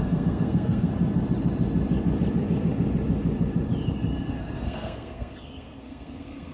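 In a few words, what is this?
hydraulic breaker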